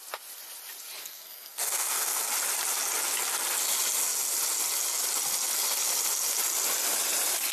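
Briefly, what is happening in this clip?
Pork belly sizzling in a hot pan.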